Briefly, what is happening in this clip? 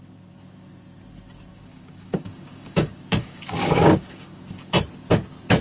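Wooden stool parts being handled and fitted together.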